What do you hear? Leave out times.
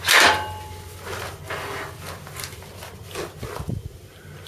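Metallic clatter and clicks of handling ammunition and loading a Barrett 99-1 single-shot .50 caliber bolt-action rifle.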